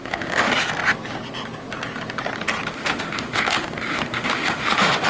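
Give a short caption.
Stiff printed cardstock being folded and its tabs pushed into slots by hand.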